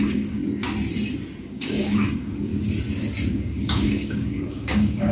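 A fork stirring cornflour slurry in a stainless steel bowl, scraping up cornflour that has settled on the bottom, in a series of short, uneven swishing scrapes.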